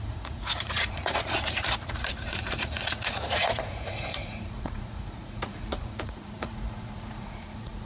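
Plastic CD jewel case being handled and snapped open: a run of sharp clicks and light scrapes from about a half to four seconds in, then a few faint ticks.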